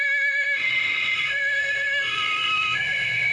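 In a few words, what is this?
siren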